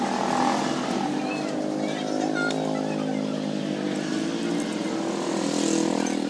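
A motor vehicle engine running steadily in the background, easing off near the end, with a few light clinks of metal parts being handled.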